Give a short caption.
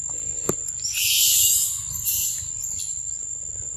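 A macaque eating soft, ripe fruit close to the microphone: scattered wet smacks and chewing clicks, with a few louder slurping bursts. Under it runs a steady high insect drone.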